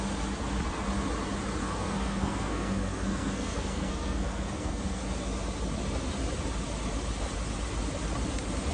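Steady engine drone and road noise inside a moving truck's cab, with the tyres hissing on a rain-soaked highway.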